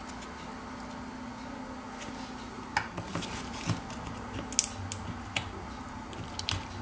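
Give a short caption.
Scattered small clicks and taps of a spudger and fingers handling a Huawei Mate 20's motherboard as it is pried up and lifted out of the phone's frame, over a faint steady hum.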